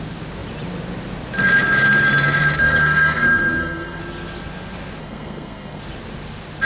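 Telephone bell ringing twice, about five seconds apart. The second ring is cut short by a click near the end.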